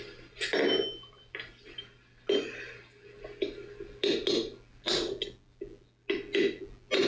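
Hammer striking a steel drift to drive a bearing out of the bore of a Kubota B3030's front-axle housing cover: about ten sharp, uneven metal-on-metal strikes, some with a brief ring.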